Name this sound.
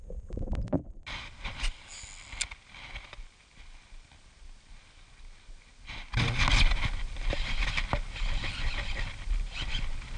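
water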